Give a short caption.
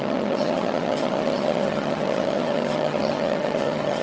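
Steady machine hum, like a fan or air-conditioning unit running.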